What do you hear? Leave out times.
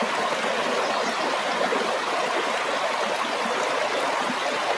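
Small rocky creek flowing over stones, a steady rush of running water.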